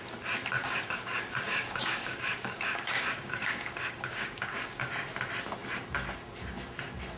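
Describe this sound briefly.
Three-week-old border collie puppies suckling at their mother: soft wet smacking and many small clicks.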